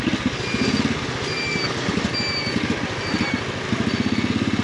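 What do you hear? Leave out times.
Motorcycle engine running on the move.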